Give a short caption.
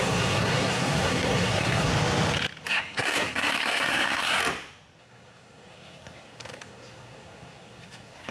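Plywood transom panel scraping and knocking against the hull's edges as it is pushed and worked into place by hand, over a steady low hum.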